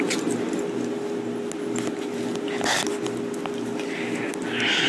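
A puppy nosing around close to the microphone on bedding: soft rustling, a short sharp sniff about three seconds in, and a longer breathy sniff near the end.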